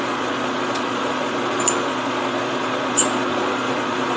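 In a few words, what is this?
milling machine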